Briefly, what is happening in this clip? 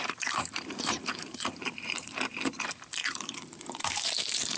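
Close-miked chewing of a mouthful of kielbasa sausage.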